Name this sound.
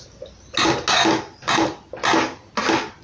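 ladle stirring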